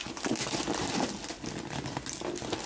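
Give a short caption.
Brown packing tape on a cardboard parcel crinkling and tearing as a key is dragged through it to slit the box open, with irregular sharp crackles.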